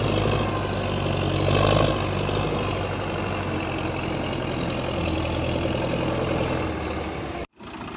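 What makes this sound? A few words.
tractor engine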